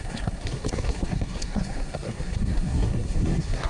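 Mountain bike riding down a bumpy dirt singletrack: a continuous low rumble with frequent rattles and clicks as the bike bounces over the rough ground.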